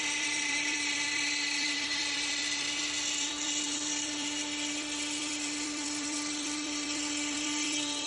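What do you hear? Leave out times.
CNC router spindle running steadily with its bit cutting wood: a steady whine over the rough noise of the cut.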